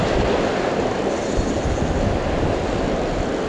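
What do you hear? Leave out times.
Steady rushing of a mountain creek's riffles and small rapids, an even hiss and rumble of moving water.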